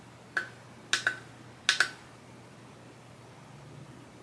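Plastic power button on a K-pop lightstick clicked several times, with two quick double clicks, to put the lightstick into Bluetooth pairing mode.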